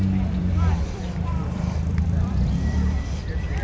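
A vehicle engine running with a steady low hum that dips slightly in pitch in the first second, with people talking in the background.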